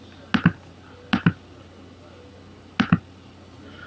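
Three computer mouse clicks, each a quick press-and-release pair, spread over a few seconds against a quiet room background.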